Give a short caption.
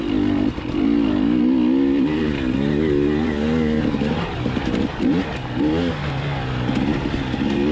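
KTM dirt bike engine revving up and dropping back again and again as the rider works the throttle on a tight, rutted trail, picked up close by a helmet-mounted camera.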